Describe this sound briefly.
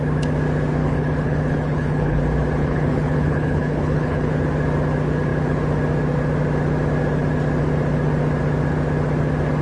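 Steady low mechanical hum made of several fixed tones, like an engine running at idle, with no change in pitch or level.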